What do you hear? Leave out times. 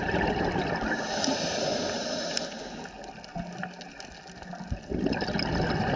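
Scuba diver breathing through a regulator underwater: a short hiss on each inhale.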